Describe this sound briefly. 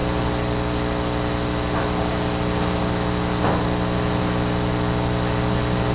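Steady electrical mains hum with a buzzing stack of overtones and a faint hiss underneath.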